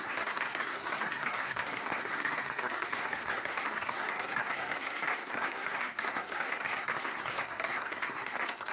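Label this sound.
applause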